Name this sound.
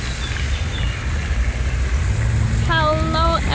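wind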